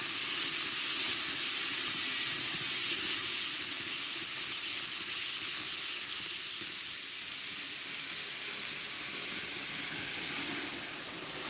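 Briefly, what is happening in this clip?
TOMIX N-gauge JR 185-0 series model train, a 15-car set, running on its track: a steady whirring hiss of motor and wheels.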